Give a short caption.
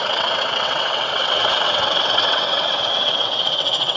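DCC sound decoder playing a Class 20 diesel locomotive's English Electric engine through a 45x20 tablet speaker in a model locomotive, running and growing louder as the model approaches and passes.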